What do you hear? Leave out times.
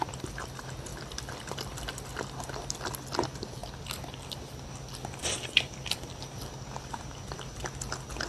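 A dog lapping and chewing a wet mash of blended banana and oriental melon from a wooden bowl: a steady run of small wet licks and smacks.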